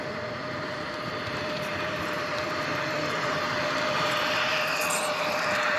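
Model electric train running along the layout track, its motor and wheel noise growing louder as it approaches and passes close by, over a steady background hum.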